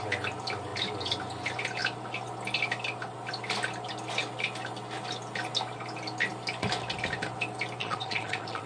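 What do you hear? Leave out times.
Aquarium filter outflow pouring into shallow tank water, a steady trickle of many small splashes and drips over a constant low motor hum.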